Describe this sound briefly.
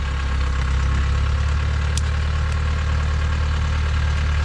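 Engine of a lorry fully laden with acacia logs, running under load as it crawls through mud with its wheels sunk to the rims.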